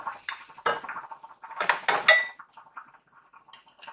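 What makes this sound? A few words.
spoon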